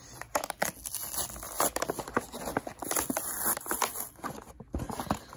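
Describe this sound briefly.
Cardboard and clear plastic toy packaging being torn open and handled by hand, with irregular crackles, crinkles and snaps.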